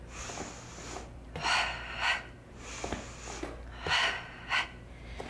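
A woman breathing hard through sharp, breathy exhales, coming in pairs twice, as she exerts herself in a high-intensity step-up exercise.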